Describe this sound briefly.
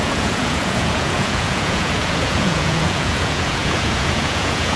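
Steady rush of water from a shallow stream running over rocks below small waterfalls, an even noise without change.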